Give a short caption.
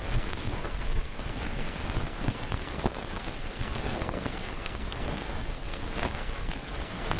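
ASMR ear-massage scratching and rubbing close on the microphone: a dense crackling patter dotted with sharp ticks.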